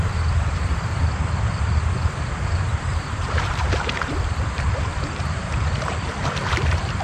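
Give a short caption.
Steady outdoor river ambience.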